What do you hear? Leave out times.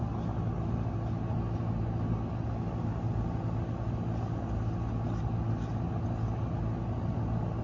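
A steady low machine hum at an even level.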